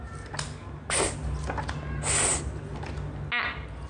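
A woman voicing isolated phonics letter sounds for flashcards: two short hissing sounds, about a second in and again past two seconds, then a brief clipped voiced sound near the end.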